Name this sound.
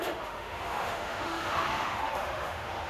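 passing vehicle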